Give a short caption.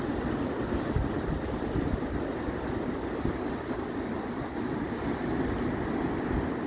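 Štrbački buk waterfall on the Una river: white water pouring over the cascades and through the rapids in a steady, loud rush.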